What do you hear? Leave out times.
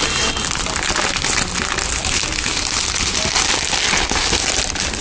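Plastic courier mailer bag crinkling and rustling with irregular crackles as it is handled and torn open by hand.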